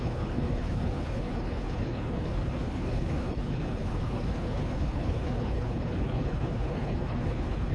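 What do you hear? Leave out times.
Steady, loud running noise of coupled diesel-electric locomotives hauling a loaded coal train, heard close up on the locomotive's outside: engine drone mixed with wheel and rail rumble.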